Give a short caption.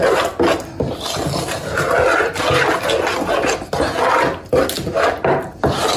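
Wooden spoon stirring a thick yogurt marinade, scraping and rubbing against the pan in repeated, uneven strokes.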